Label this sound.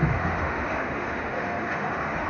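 scoreboard horn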